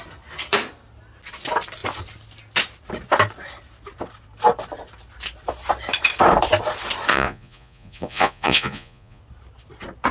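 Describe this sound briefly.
Ratchet straps being released and pulled off a wooden frame: metal ratchet buckles clicking and clinking against the wood and the concrete floor in irregular sharp clicks and knocks.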